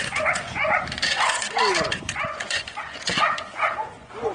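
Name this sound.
dog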